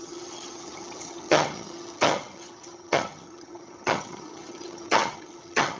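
A series of six sharp knocks at roughly one-second intervals over a steady background hum.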